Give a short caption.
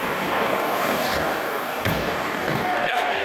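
Small wheels of a Rocker mini BMX rolling on a wooden bowl ramp.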